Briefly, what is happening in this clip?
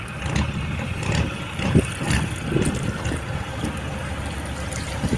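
Low, uneven rumble of fishing-boat engines idling across the harbour water.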